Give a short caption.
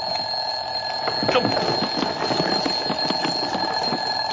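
Steady, continuous buzzing of a bee trapped inside a jacket.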